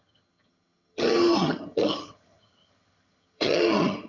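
A person clearing their throat, loud: two rough bursts a little over a second in, then another near the end.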